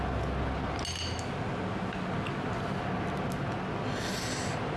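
Empty mussel shells clinking against a steel pan as cooked mussels are shelled by hand: one sharp, ringing clink about a second in, a few light ticks after it, and a short rustle of shells near the end.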